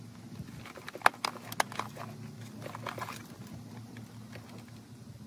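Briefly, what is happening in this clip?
Plastic fuse box housing and wiring connector being handled and fitted into place: scattered light clicks and knocks.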